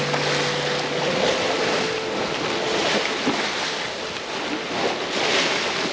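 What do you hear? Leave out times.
Wind and rushing sea water aboard a sailboat under way offshore, with wind buffeting the microphone.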